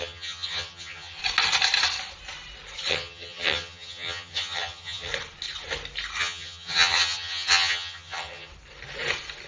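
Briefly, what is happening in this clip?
Close-up crunching and chewing of a block of frozen powdery ice: dense, irregular crisp crunches one after another.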